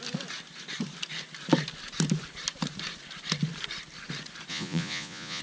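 Footsteps knocking on wooden boardwalk planks, about one and a half steps a second, with a pug panting hard alongside.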